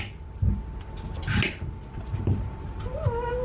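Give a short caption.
Kitchen knife cutting a peeled peach on a wooden plate.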